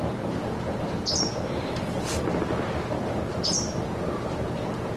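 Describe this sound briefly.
Japanese wagtail calling.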